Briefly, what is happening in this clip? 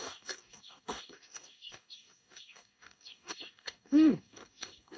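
Close-up eating sounds.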